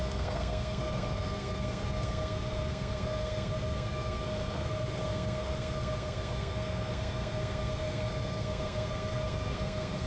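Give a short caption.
Cabin noise inside an Embraer 175 taxiing after landing: a steady low rumble with a constant whine at one pitch.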